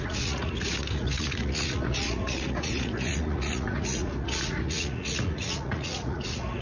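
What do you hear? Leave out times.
Aerosol can of matte clear coat spraying.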